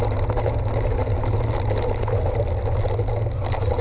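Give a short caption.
Steady noise of riding along a rough gravel forest track: tyres rolling over loose stones, with constant wind rumble on the ride-mounted action camera's microphone.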